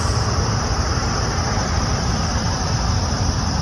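A faint, steady insect chorus, like field crickets, with a low rumble underneath.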